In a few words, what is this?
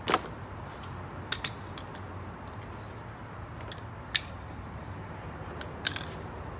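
traffic and handling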